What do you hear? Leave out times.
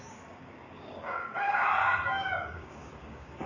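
Several calls from a bird in the background.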